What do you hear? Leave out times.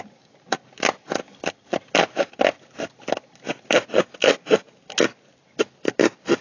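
Hand-held jigsaw blade sawing through the hard, hollow shell of a dried gourd, cutting a martin entrance hole.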